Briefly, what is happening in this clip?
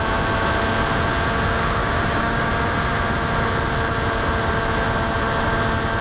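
Steady hum of several fixed tones over a hiss, picked up by the onboard FPV audio of a 900mm Popwing electric flying wing; pitch and level stay unchanged.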